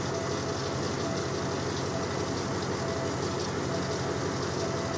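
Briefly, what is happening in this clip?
Diesel locomotive engine idling steadily, a low engine note with a constant whine above it.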